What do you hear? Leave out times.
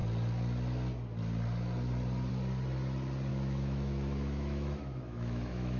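Diesel engines of a Kubota 5501 and a New Holland 3600 tractor running hard under heavy load, pulling against each other in a tug-of-war, with the engine pitch rising and falling.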